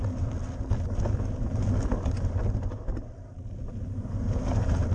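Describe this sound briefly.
Mountain bike riding fast down a dirt forest trail: wind rumbling over the on-bike camera's microphone, mixed with tyre and trail noise from the bumpy ground.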